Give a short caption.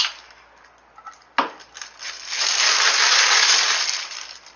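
Thin plastic shopping bag rustling and crinkling in several long stretches as vegetables are pulled out of it.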